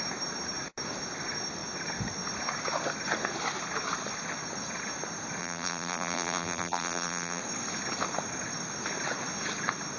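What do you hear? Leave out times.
Footsteps and brushing through undergrowth on a muddy rainforest trail, with scattered soft ticks and rustles over a steady high drone of insects.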